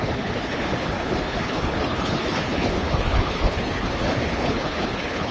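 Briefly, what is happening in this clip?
Muddy river in full flood, its water rushing past in a steady, even noise.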